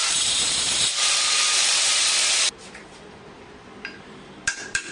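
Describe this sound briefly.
Angle grinder with a cutting disc running steadily as it cuts along the edge of a floor drain grating.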